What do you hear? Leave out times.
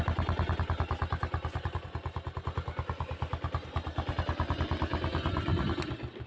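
Bajaj Pulsar 150's single-cylinder engine idling steadily with even exhaust beats.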